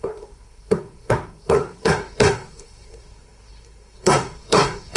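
Small cross-pein hammer driving a gimp pin into a wooden beehive brood frame: a light tap, five quick strikes, a pause, then three harder strikes near the end.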